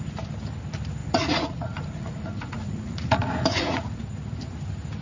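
Metal spatula scraping and clinking against a wok and a plastic plate as fried noodles are scooped out, a few separate strokes, the loudest about a second in and again between three and four seconds in. Under it runs a steady high-pitched whine.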